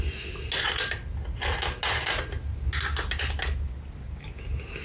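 Metal clinks and clicks from hand work on a cordless angle grinder: a cutting disc and its flange nut being fitted onto the spindle. The sounds come in three short clusters about a second apart.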